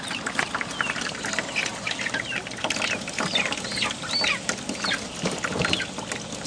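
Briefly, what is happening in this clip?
Chickens clucking and calling, many short calls throughout, over a steady hiss of water running into the bucket from a toilet fill valve as it refills.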